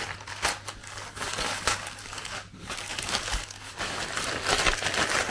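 A grey plastic mailer bag being crumpled and crinkled by hand as it is pulled open, with irregular crackles throughout.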